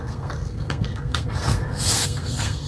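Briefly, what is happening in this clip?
Water-soluble embroidery stabilizer film being handled and smoothed over a terry towel while it is pinned: soft crinkly rustles and faint ticks.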